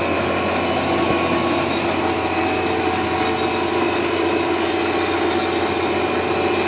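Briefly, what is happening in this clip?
Steady, loud running noise of a cast stretch film production line, its electric motors and rolls humming with several steady whining tones.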